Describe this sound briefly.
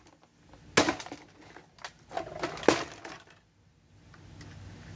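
A space heater being smashed.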